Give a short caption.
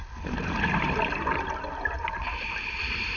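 Scuba regulator breathing underwater: a hiss on each inhalation.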